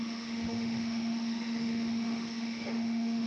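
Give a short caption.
EPE foam recycling machine running loudly and steadily: an even mechanical noise with a strong constant hum.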